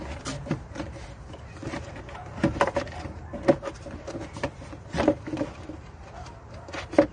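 Irregular plastic clicks and knocks from a new engine air filter being pushed and worked into the tight-fitting plastic airbox of a 2004 Subaru Impreza's 2.5 L engine, a few knocks louder than the rest.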